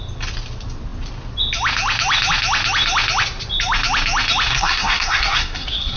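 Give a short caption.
Superb lyrebird singing.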